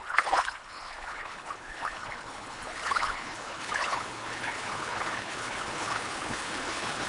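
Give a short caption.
Water ambience.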